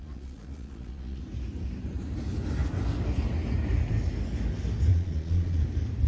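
Freight train cars rolling past on the track: a steady low rumble of steel wheels on rail, growing louder about two and a half seconds in as the cars pass close.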